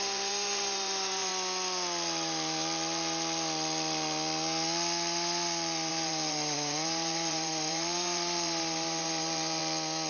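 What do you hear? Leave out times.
Two-stroke gas chainsaw plunge-cutting a mortise into a log, the engine held at high revs under load. Its pitch sags and recovers as the bar bites.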